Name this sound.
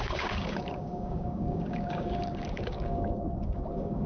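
fish splashing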